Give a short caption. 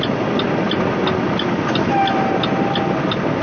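Steady engine and road noise heard inside a moving semi-truck's cab.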